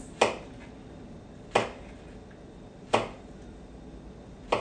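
Small kitchen knife slicing a ripe plantain into rounds on a paper plate: four sharp knocks, about one every second and a half, as each cut goes through and the blade meets the plate.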